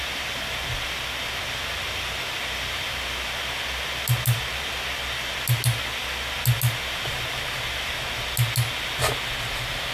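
Computer mouse button clicking four times in the second half, each click a quick press-and-release pair, over faint room hiss.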